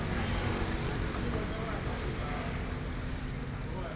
Sanchong, New Taipei city - Corner
Sanzhong District, New Taipei City, Taiwan